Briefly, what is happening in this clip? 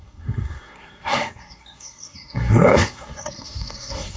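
Alaskan malamute making a few short, rough grumbling vocal sounds at sheep through a fence.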